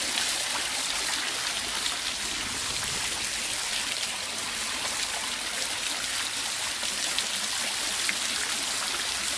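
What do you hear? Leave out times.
Running water flowing and splashing steadily, an even, unbroken sound with no pauses or changes.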